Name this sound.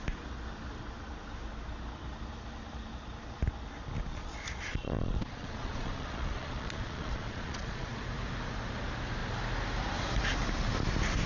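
car horn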